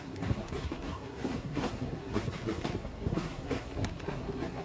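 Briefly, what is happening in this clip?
Railroad car rolling along the track, a steady rumble with repeated clicks of the wheels over the rail joints, heard from an open platform of the car.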